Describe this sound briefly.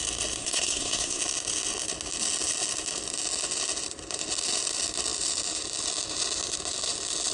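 Electric arc welding.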